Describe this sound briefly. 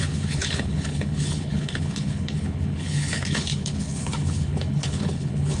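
Sheet of origami paper rustling and crinkling as it is handled and folded, with scattered short crackles of creasing. A steady low hum runs underneath.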